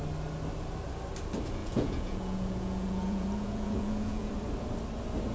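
JR Central 383-series electric train accelerating away from a station, heard from inside the passenger car. The inverter and traction motor whine steps up in pitch early on, then holds as one tone that slowly climbs, over the running rumble. A single sharp clack comes about one and a half seconds in, as the wheels pass a rail joint or points.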